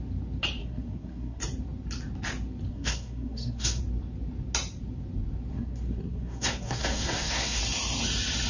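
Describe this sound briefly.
Close-miked mouth sounds of eating with the fingers: wet lip smacks and chewing clicks throughout.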